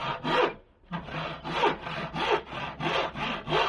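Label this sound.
hand saw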